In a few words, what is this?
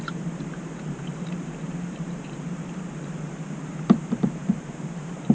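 drinking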